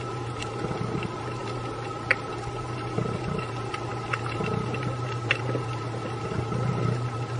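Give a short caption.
Underwater ambience picked up by a diver's camera: a steady low hum with a few faint, constant whining tones above it, and scattered sharp clicks throughout.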